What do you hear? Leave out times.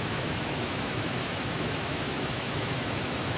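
Small waterfall cascading over rocks: a steady, unbroken rush of falling water with a strong high hiss.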